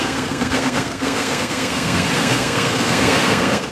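Semi truck running, a loud steady noise with a low even hum and no change or strokes throughout.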